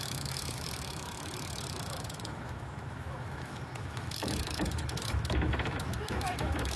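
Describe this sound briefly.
BMX bike ridden on an asphalt driveway, with tyre noise and several sharp knocks as the wheels come down on the ground and on a plywood kicker ramp.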